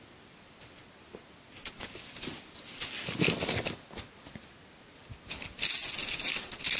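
Packaging crinkling and rustling as it is handled, with a few light clicks, scattered at first and then dense and louder through the second half.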